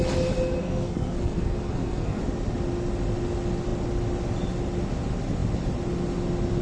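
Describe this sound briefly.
MTR Tseung Kwan O line electric train pulling out of the station and accelerating.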